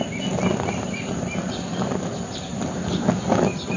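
Insect chirping in an even rhythm, about four chirps a second, over a steady outdoor background hum.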